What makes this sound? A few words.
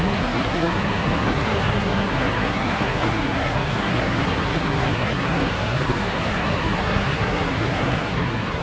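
waterfall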